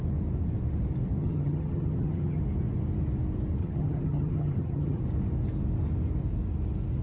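Rolls-Royce Trent 700 turbofans of an Airbus A330 at takeoff or climb thrust, heard inside the cabin: a loud, steady deep rumble with a steady hum.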